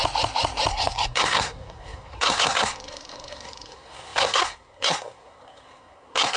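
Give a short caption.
Airsoft rifles firing.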